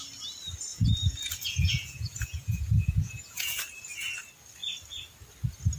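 Small birds chirping intermittently in open farmland, with several short, low rumbles in between.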